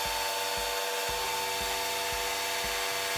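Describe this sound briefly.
Homemade scroll saw starting with a rising whine.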